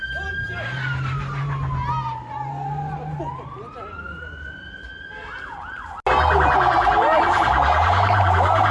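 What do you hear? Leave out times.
Garda vehicle siren: a slow wail that falls and rises again.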